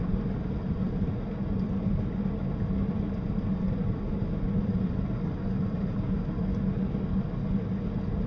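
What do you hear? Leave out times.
Small battery-electric boat running under way at low power: a steady, even drone with the rush of water and air around the hull.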